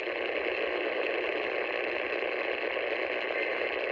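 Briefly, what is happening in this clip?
Portable AM radio tuned to 620 kHz putting out a steady hiss of static with no programme audio.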